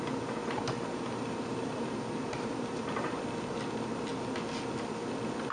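Scattered small clicks and ticks as component leads and wires are worked loose on a tube chassis during desoldering, with one sharper click about five and a half seconds in, over a steady faint hum.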